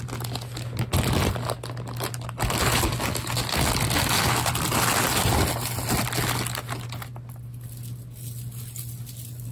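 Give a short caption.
Clear plastic zip-top bag crinkling and rustling as it is handled.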